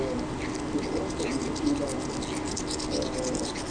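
Toothbrush bristles scrubbing a Maine Coon cat's teeth, a run of quick, irregular scratchy clicks.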